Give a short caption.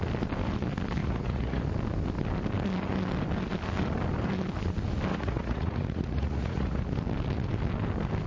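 Multirotor drone's propellers and motors buzzing steadily, picked up by its own onboard camera, with wind rushing over the microphone.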